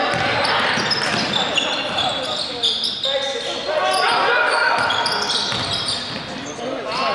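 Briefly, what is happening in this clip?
Live basketball play in an echoing sports hall: the ball bouncing on the wooden court, short high squeaks of shoes on the floor, and players' and coaches' indistinct shouts.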